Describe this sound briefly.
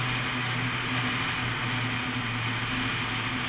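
Honda CBF 600 SA's inline-four engine running at a steady road pace under a broad rush of wind and road noise.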